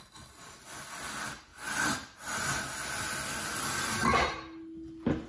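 Amcraft red V-groove duct board tool pushed along a layout square, its blades cutting a groove through fiberglass duct board: a steady scraping hiss for about four seconds that ends in a sharp knock, then a lighter tap about a second later.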